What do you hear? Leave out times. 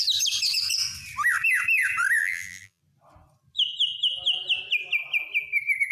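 White-rumped shama singing loud, varied whistled phrases.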